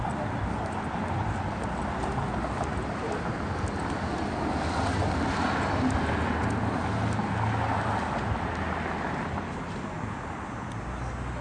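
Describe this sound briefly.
Outdoor ambience of indistinct background conversation over a steady low hum of vehicle and traffic noise.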